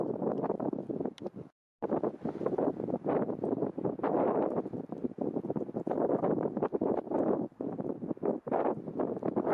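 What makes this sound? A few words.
wind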